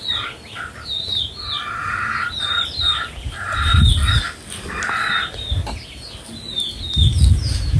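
Birds calling: a quick run of short, high chirps that dip in pitch, with rasping calls mixed in. A low thump about three and a half seconds in.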